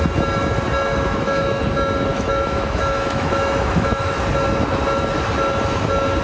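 A Toden Arakawa Line tram running past a level crossing: a steady rumble, with steady high tones held above it.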